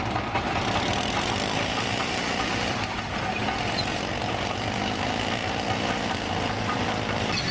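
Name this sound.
crawler tractor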